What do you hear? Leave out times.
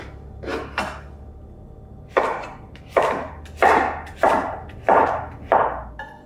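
Kitchen knife cutting through zucchini on a wooden cutting board.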